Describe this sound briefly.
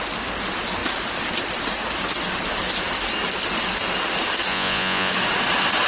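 Steady rain falling on wet pavement: a dense, even hiss with many separate drops ticking through it.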